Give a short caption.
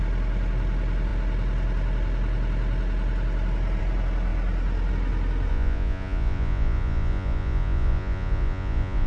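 Yanmar EG48 tractor's diesel engine running steadily, heard from inside the cab.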